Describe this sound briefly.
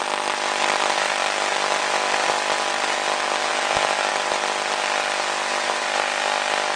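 Electric motor and propeller of an RC model plane running at steady cruise throttle, a constant whine with several fixed tones over a hiss of rushing air.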